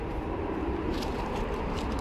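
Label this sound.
road traffic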